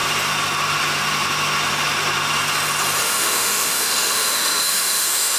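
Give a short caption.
Automatic wood-turning copy lathe running, its cutters working square wooden blanks into chair legs with a steady mix of motor hum and cutting noise.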